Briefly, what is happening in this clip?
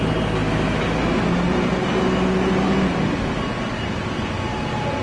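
Propane forklift engine running while the truck is driven.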